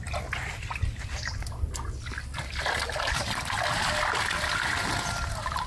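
Water splashing and trickling as a folding mesh crayfish trap is hauled by its rope out of the water, streaming off the net; the trickling grows louder about two and a half seconds in as the trap comes clear.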